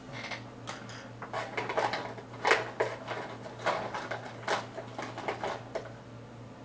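Coloring supplies being handled on a tabletop: a run of short, light clicks and scrapes, loudest about two and a half seconds in, over a steady low hum.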